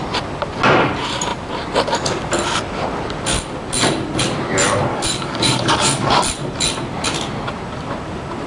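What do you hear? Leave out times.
Wrench working a nut on the snowblower's chute-control hardware at the tractor handlebars.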